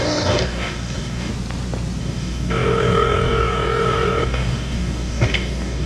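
Telephone ringback tone heard over the line: one steady, even buzz lasting nearly two seconds about halfway through, the sign that the call is ringing through at the far end. A short bit of voice comes at the very start, and faint clicks near the end.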